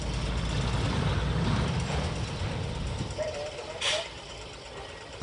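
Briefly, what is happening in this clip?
A locomotive's engine running during wagon shunting.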